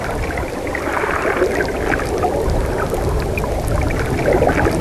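Underwater ambience: a steady, low watery rush with faint scattered clicks.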